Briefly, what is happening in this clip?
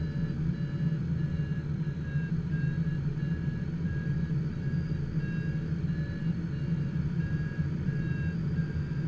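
Glider variometer's audio tone beeping over and over, its pitch sliding up and down at times with the rate of climb, over a steady low rumble in the cockpit of an HK-36 Super Dimona motor glider.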